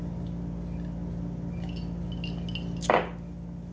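A glass mason jar being drunk from and then set down on a table: a few faint clinks, then one sharp clink about three seconds in, over a steady low room hum.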